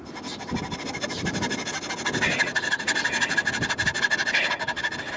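Hand saw cutting the teeth of a small wooden ratchet wheel, a steady run of back-and-forth sawing strokes through the wood.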